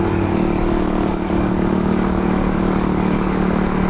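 Yamaha motor scooter's engine running at a steady cruise of about 44 km/h, heard from the rider's seat as an even hum with road and wind rumble under it.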